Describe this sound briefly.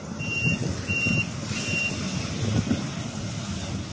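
Coach reversing alarm beeping steadily at one fixed pitch over the low running of the coach's diesel engine.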